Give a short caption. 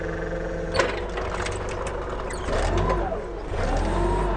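Toyota forklift engine running.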